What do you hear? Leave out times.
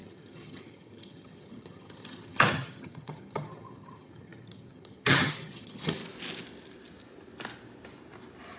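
Cardboard box and packaging being cut open and handled.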